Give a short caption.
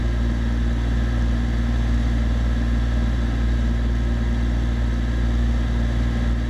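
Cessna TU-206D's turbocharged six-cylinder engine and propeller droning steadily in flight, heard from inside the cabin.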